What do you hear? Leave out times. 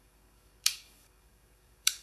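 Inline cord switch of a bottle lamp being clicked on and off: seven sharp clicks at uneven intervals, the first two close together.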